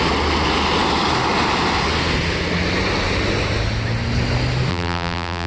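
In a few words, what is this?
waves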